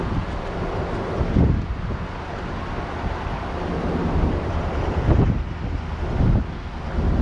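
Wind buffeting the microphone of a camera on a moving vehicle, a loud rumbling hiss that swells in gusts a few times, over a faint steady hum of engine and road noise.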